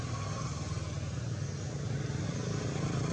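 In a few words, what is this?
engine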